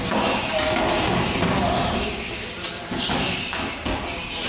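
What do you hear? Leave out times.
Punches and kicks landing on focus mitts and kick shields, several pairs training at once: an irregular run of sharp smacks and thuds in a large, echoing hall.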